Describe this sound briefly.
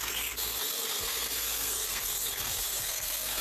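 Corded angle grinder with a blue abrasive disc grinding rust off a steel frame rail, running steadily.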